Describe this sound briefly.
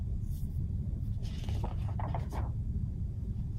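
Pages of a paperback picture book being turned and handled, giving about three soft paper rustles.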